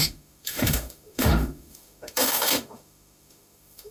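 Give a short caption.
A pressed sawdust briquette is pushed into a small cast-iron wood stove's firebox onto hot coals, making irregular knocks and scrapes against the stove.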